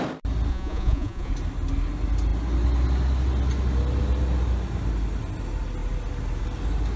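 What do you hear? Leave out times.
Ladder truck's diesel engine running with road noise, heard from inside the cab while driving.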